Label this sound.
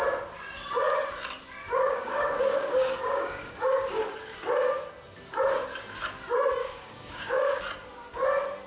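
dog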